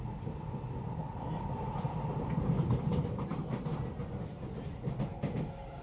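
Cabin noise inside a Kawasaki Nippon Sharyo C751B metro train running along the track: a steady rumble of wheels on rail with a thin steady whine and a few sharp clacks. It grows louder about two and a half seconds in, then eases.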